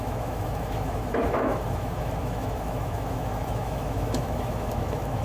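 Pot of soup broth simmering on the stove, a steady low bubbling hiss. About a second in come two brief louder sounds close together.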